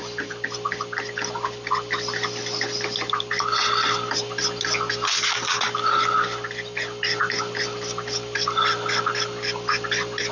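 A 2-inch paintbrush stroking over and over across paper covered in wet paint, a soft scratchy rubbing of the bristles, as the tree reflections are pulled down and blended. A steady low hum runs underneath.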